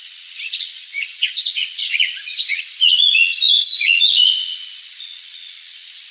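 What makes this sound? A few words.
songbird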